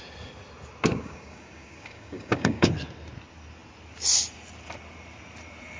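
Pickup truck's rear cab door being shut: a single sharp knock about half a second in, then two or three sharp clunks around two and a half seconds in as it closes. The idling 5.0 V8 hums low underneath, and a short hiss comes shortly after the door shuts.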